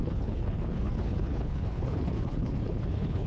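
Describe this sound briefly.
Motorcycle engine running steadily at road speed, mixed with heavy wind rush on the microphone.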